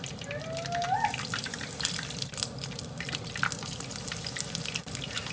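Chicken wings deep-frying in a pot of hot oil: a steady sizzle with irregular crackles and pops, over a steady low hum. A short rising tone sounds about a second in.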